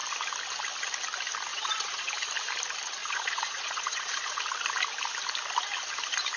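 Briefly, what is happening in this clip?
Running water trickling and splashing steadily, a continuous babble.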